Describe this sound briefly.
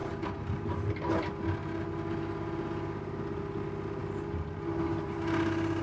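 Compact excavator's engine running steadily under the operator while the hydraulics work the bucket over trail dirt.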